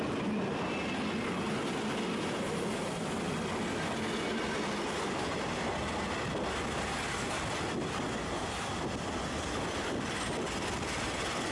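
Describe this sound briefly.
A freight train passing close by: a steady, loud rumble of wagon wheels clattering over the rails.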